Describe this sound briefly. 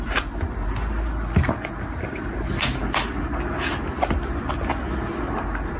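A small printed cardboard box being handled and turned over, with scattered light clicks and taps and some scraping of cardboard.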